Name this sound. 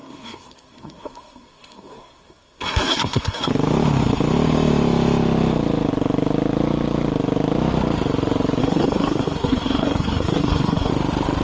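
motorcycle engine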